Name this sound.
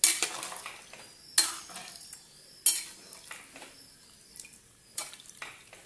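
ladle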